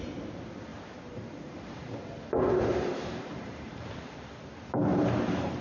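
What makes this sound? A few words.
knock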